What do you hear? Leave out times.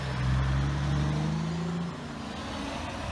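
Diesel engine of a Kenworth semi-truck pulling a lowboy trailer as it accelerates past and shifts up through the gears.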